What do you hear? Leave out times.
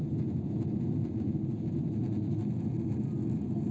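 Steady, low-pitched cabin noise inside a Boeing 777-300ER airliner in flight: the hum of its GE90 jet engines mixed with the rush of air past the fuselage.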